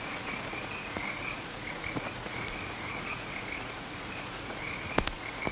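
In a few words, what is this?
frogs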